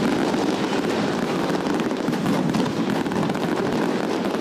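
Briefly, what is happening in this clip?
Fireworks going off in rapid succession: a dense, continuous crackling and popping of bursting shells and crackle stars.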